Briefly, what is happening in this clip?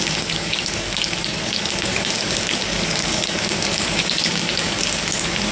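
Breaded chicken nuggets shallow-frying in hot oil in a frying pan: a steady, dense crackle and sizzle.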